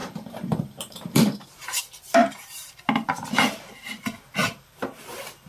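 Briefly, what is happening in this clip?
Plywood being handled on a wooden crosscut sled: irregular knocks, clicks and scraping of wood on wood.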